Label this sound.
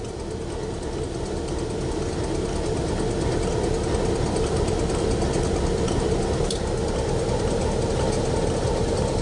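diesel locomotive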